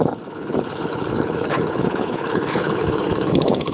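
A motor running steadily with an even drone, joined near the end by a rapid, evenly spaced rattle.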